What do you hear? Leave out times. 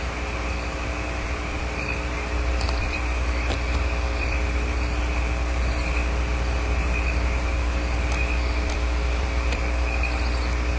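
Crickets chirping in a steady chorus, one constant high trill, over a low electrical hum, with a few faint clicks now and then.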